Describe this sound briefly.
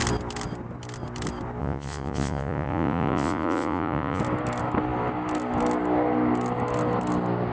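Antonov An-22's four turboprop engines with contra-rotating propellers, a steady low drone with overtones through the takeoff run and lift-off, broken by scattered sharp crackles and pops that are likely wind buffeting on the microphone.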